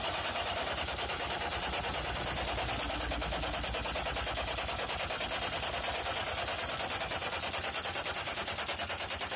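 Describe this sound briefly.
Crash-barrier post-driving machine's hammer pounding a steel guardrail post into the ground: a loud, rapid, unbroken volley of metal-on-metal blows.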